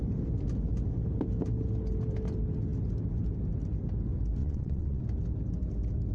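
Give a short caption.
Jet airliner cabin noise during landing: a steady rumble of airflow and engines on the approach.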